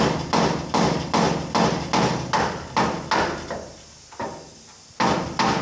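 Hammer blows ringing on the thin sheet steel of a 1950 Chevy truck cab, raising a low spot around the antenna hole. The strikes come in a steady run of about two and a half a second, pause briefly, then three more near the end.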